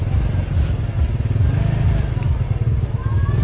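Small step-through motorcycle engine running at low speed while riding along, heard as a steady, uneven low rumble on a helmet-mounted microphone.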